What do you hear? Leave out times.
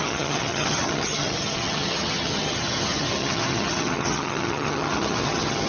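Trumpf laser cutting machine cutting aluminium sheet.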